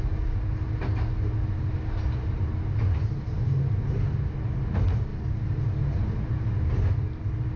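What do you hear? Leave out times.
Diesel railcar running along single track, heard from inside the cab.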